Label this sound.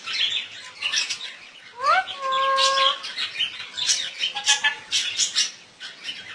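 parrot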